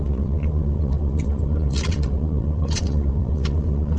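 Soft mouth sounds of a person eating and sipping soda through a straw: a few short clicks and slurps, about a second apart, over a steady low hum.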